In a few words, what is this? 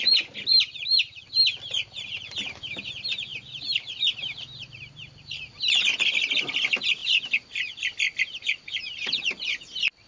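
chick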